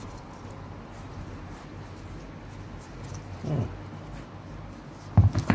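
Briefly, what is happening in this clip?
Handling noise from a sneaker in gloved hands: soft rustles and a few dull thumps as it is turned over and set down on the floor.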